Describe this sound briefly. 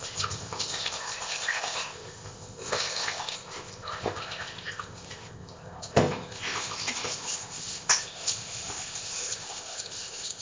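Tap water running into a steel pot and a stainless steel sink while dishes are washed by hand, with clinks and knocks of steel utensils against each other and the sink.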